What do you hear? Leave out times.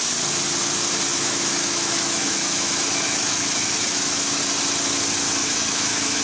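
Logmaster LM1 portable bandsaw mill running on its gasoline engine, the band blade sawing lengthwise through a pine log.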